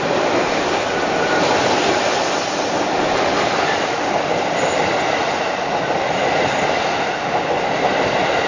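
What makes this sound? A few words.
train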